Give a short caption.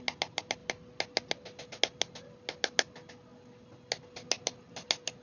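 A raw egg's shell being tapped to crack it.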